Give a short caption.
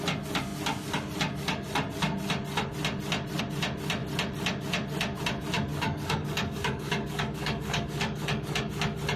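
Brunetti automatic meat slicer cutting a frozen block of meat.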